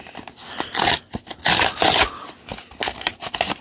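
A paper blind-bag pouch being torn open by hand: two short rips about one and two seconds in, then lighter crinkling and rustling of the packaging.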